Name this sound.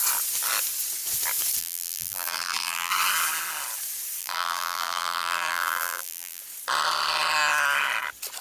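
bird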